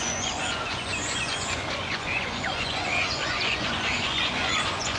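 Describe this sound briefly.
Many small birds chirping and twittering at once, a dense chorus of short high calls over a steady outdoor background hiss.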